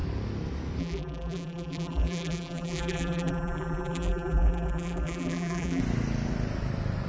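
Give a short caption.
Road traffic passing.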